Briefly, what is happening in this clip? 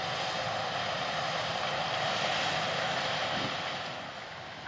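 Gleaner S77 corn combine harvesting and unloading on the go into a grain cart pulled by a Challenger tractor running alongside: steady engine and threshing noise with a steady whine. It grows louder as the machines come closer.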